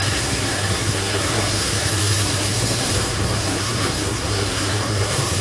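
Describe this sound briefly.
A wooden spoon stirring beef chunks and spice paste in an enamelled cast-iron pot over a gas flame, with a faint steady sizzle and a few sharp knocks of the spoon against the pot.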